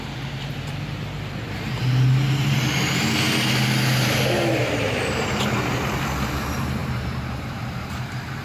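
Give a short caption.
Street traffic.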